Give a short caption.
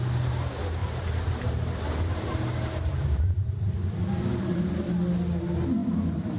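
Tourist train running, a steady low rumble.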